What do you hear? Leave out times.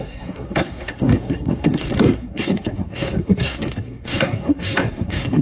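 Socket ratchet clicking in quick runs, with short pauses, as 13 mm nuts are run down onto a golf cart solenoid's terminal posts.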